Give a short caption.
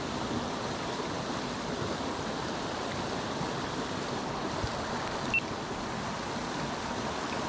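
Small mountain creek's water rushing steadily.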